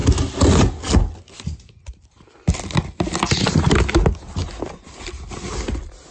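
Scissor blade scraping and slicing through packing tape on a cardboard box, in uneven strokes. After a brief pause, cardboard flaps and the box's contents rustle as the box is pushed open and searched.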